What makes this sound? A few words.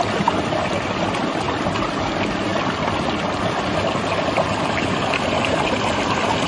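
stream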